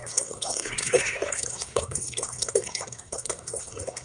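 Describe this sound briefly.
Small terracotta fountain's jet of water splashing and trickling steadily into a pot of water.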